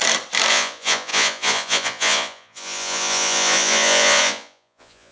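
Cordless impact driver driving a screw into the timber frame of a loft hatch. It runs in several short stuttering bursts, then runs steadily for about two seconds and cuts off suddenly.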